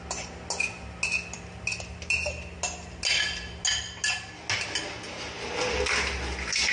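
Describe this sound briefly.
A fork and spatula clinking, tapping and scraping against a ceramic plate and a stainless steel mixing bowl as ripe bananas are mashed and scraped into creamed butter and sugar. The knocks come at an irregular pace throughout, over a faint steady hum.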